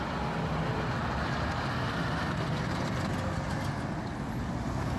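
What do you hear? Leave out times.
Road traffic with heavy trucks and cars driving past close by: a continuous diesel engine rumble and traffic noise.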